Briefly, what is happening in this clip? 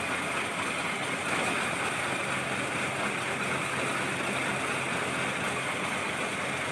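Charcoal briquette production machinery, the extruder and belt conveyor, running steadily with an even mechanical noise and a constant high whine.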